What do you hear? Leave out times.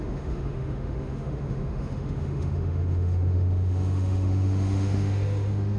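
Car engine heard from inside the cabin, pulling away and accelerating. Its pitch climbs and drops back with each gear change.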